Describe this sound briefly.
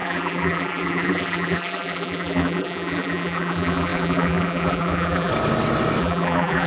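A heavy vehicle's engine running steadily, with hissing air and a held whine over it; the sound changes abruptly several times as the shots change.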